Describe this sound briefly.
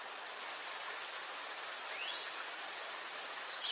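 A chorus of insects trilling steadily at a high pitch.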